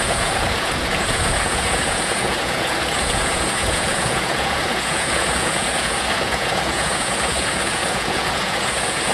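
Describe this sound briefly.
Steady rush of flowing stream water over rocks.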